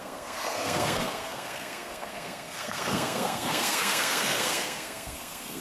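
Small sea waves washing in over a shallow bed of shells and pebbles, swelling about a second in and again, loudest, from about three to five seconds in, with wind buffeting the microphone.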